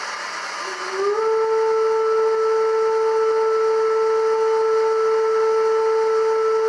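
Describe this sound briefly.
Gauge 1 BR 50 model steam locomotive's onboard sound and steam effect: a steady hiss of steam.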